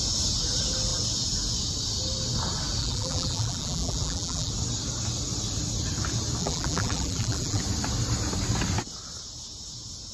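Summer evening ambience of crickets and other insects chirring steadily in a high, even band, over a low rumble. About eight and a half seconds in, it drops to a quieter, softer level, as heard from indoors behind a window.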